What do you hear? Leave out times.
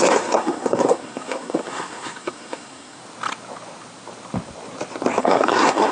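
Plastic toy packaging being crinkled and torn open by hand: irregular crackles and rustles.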